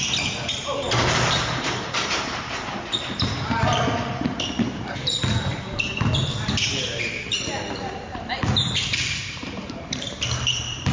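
Basketball game in a gym: balls bouncing and hitting the hardwood, sharp sneaker squeaks, and players' voices, all echoing in the hall.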